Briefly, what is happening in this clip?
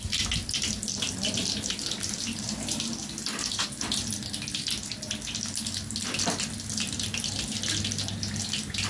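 Chopsticks clicking and clinking against small porcelain bowls and plates while people eat, scattered light taps over a steady low hum and hiss.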